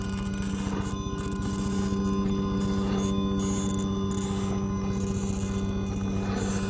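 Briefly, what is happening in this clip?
Radio-controlled rock crawlers' brushless electric motors whining at crawling speed, a steady hum that shifts in pitch with the throttle.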